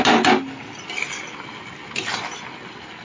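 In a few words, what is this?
spatula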